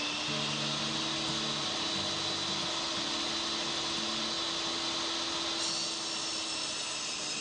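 Benchtop table saw running at full speed: a steady motor hum with a high whine. About five and a half seconds in, the high part of the sound shifts.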